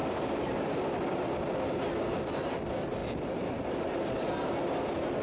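A long metro escalator running: a steady mechanical rumble and rattle from the moving steps and handrail.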